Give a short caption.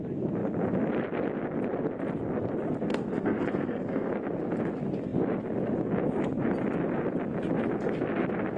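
Wind buffeting the microphone in a steady rumbling rush, with a few faint sharp knocks of tennis balls being struck and bouncing on the clay court.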